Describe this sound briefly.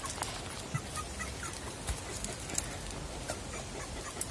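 Young Spitz puppies whimpering.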